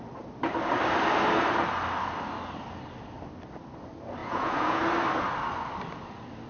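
Pneumatic ratchet running in two bursts of about two seconds each, a hissing whir that starts sharply and then fades, backing out bolts on a scooter's tail section.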